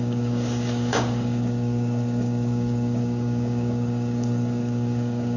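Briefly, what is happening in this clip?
Steady electrical mains hum, with a few sharp clicks and two brief rustles as the poodle's hair is combed and banded.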